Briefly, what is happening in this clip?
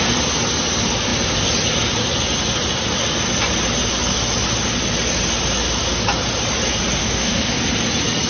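Steady hiss of a water spray jet washing through a heavily fouled HVAC coil.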